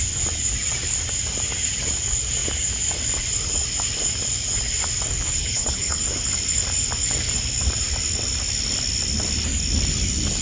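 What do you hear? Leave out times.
Night chorus of crickets and other insects: a steady, pulsing high trill over a steady low rumble, with scattered faint ticks.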